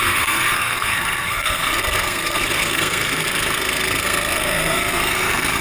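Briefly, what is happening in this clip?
Racing kart engine running hard, heard from the driver's helmet, its pitch rising and falling as the kart speeds up and slows for corners.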